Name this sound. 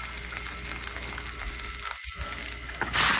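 rustling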